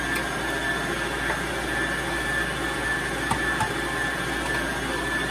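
Electric stand mixer running steadily with a whisk attachment, beating the punch de crème mixture, with a constant whine over its motor hum. A couple of sharp metallic clicks about three and a half seconds in come from a kitchen knife punching into the top of a milk tin.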